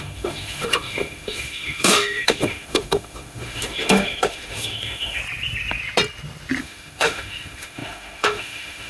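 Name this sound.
knocks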